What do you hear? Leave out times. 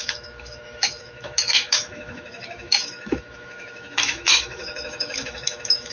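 Hands packing away an alarm padlock and its parts: irregular clicks and taps of small hard plastic and metal pieces, mixed with the crinkling of plastic packaging.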